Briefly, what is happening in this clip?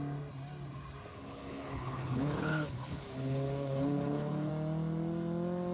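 Car engine on an autocross run, its revs climbing under acceleration and dropping back a few times.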